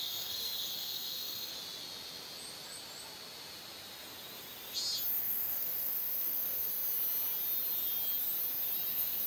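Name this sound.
cicada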